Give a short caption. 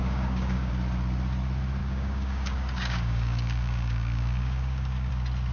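Ford 8N tractor's four-cylinder engine running at a steady speed.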